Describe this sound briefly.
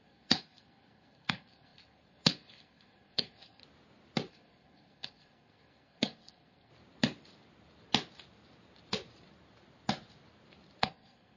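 Wooden kine mallet pounding steamed glutinous rice into mochi in a wooden usu mortar.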